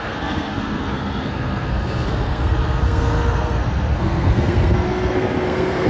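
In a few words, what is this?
truck traffic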